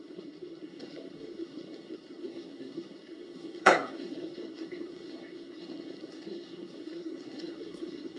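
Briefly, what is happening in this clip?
Clanking of a stainless steel steamer pot, its lid and the dish as the steamed egg is taken out.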